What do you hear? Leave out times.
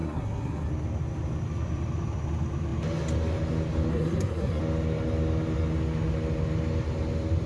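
Twin PT6A turboprop engines of a King Air F90 running, heard from inside the cockpit as a steady, many-toned drone.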